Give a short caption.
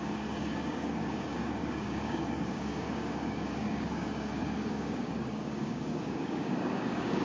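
Cat 320D hydraulic excavator's six-cylinder diesel engine running under load with its hydraulics as the arm and bucket dig and swing.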